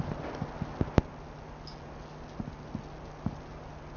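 Scattered light knocks and taps, about ten in all and irregularly spaced, the sharpest about a second in, over a steady low hum of room noise.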